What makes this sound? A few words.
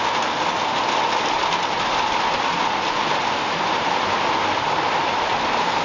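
rain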